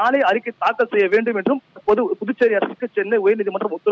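Speech only: a man talking continuously over a telephone line, the voice narrow and thin.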